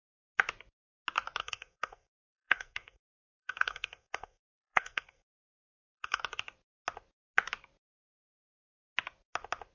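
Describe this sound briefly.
Typing on a mechanical keyboard.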